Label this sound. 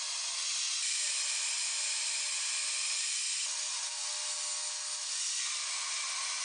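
table saw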